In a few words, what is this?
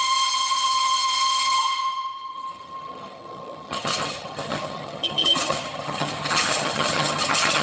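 steam locomotive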